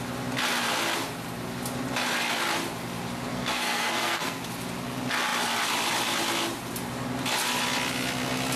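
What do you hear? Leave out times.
Petrol-engined Rayco wood chipper running at a steady engine note while it chips a branch being fed into it.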